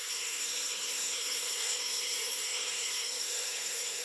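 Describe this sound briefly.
Dyson vacuum cleaner running: a steady motor whine over rushing air hiss.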